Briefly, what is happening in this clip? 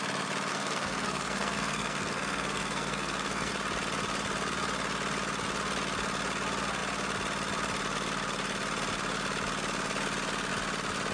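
An engine running steadily at a constant pitch, with no change in speed.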